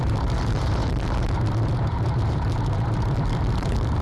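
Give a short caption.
Steady low wind rumble on a bicycle-mounted camera's microphone while riding, mixed with road and tyre noise from the moving bikes and nearby traffic.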